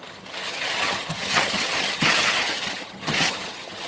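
A gift bag rustling and crinkling as a large boxed toy is pulled out of it, with a couple of light knocks from the box.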